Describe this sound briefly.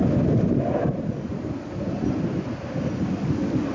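Wind buffeting the camcorder's microphone.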